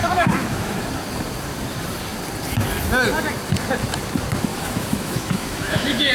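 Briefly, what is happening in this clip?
Football being kicked during play: a series of sharp knocks.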